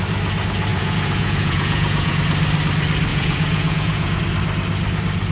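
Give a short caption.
Holden 202 straight-six engine idling steadily.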